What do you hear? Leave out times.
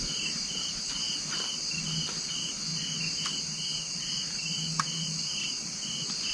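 Night insect chorus.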